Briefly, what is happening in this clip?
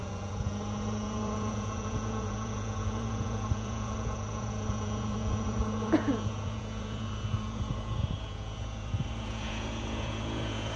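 Align T-Rex 700E DFC electric RC helicopter on a 12S LiPo pack, its rotor spooling up and the model lifting off into a hover.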